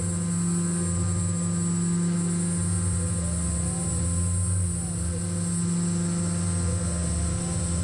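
Tormach PCNC 440 CNC mill's spindle running steadily with a high whine over a low hum, as a 1/8-inch flat end mill slots the coin outlines in 3/16-inch brass bar.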